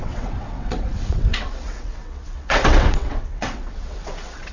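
Metal-framed glass shop door being pushed open by its handle: a click as it opens, then a louder knock about three seconds in.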